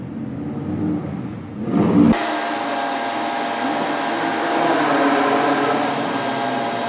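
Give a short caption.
A motor-driven fan running with a steady whir: a few steady whining tones over a rushing hiss.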